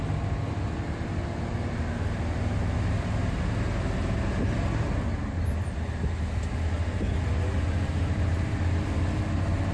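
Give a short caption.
Hino AK bus's front-mounted diesel engine running under load, heard from inside the cabin as a steady low drone with road noise.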